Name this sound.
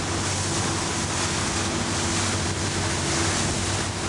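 boat engine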